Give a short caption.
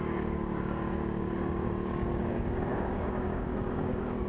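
Briggs & Stratton LO206 four-stroke kart engine running at racing speed. Its pitch climbs slowly along the straights and drops several times as it comes off the throttle for corners.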